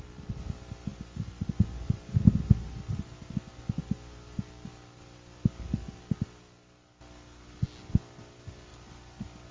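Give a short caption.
Handling noise from a handheld microphone pressed against a Bible as its pages are thumbed through: irregular low thumps and rubs over a steady electrical hum.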